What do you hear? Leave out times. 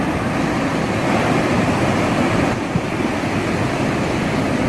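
Ocean surf breaking and washing ashore in a steady rush.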